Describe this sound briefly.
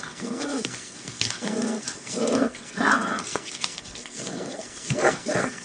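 A litter of four-week-old cream golden retriever puppies playing and trying out their first barks.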